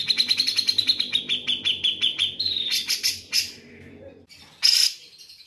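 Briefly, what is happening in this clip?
Grey-cheeked bulbul (cucak jenggot) singing.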